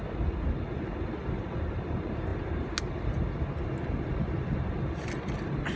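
Steady low rumble of a car heard from inside the cabin while driving, with a single sharp click about three seconds in.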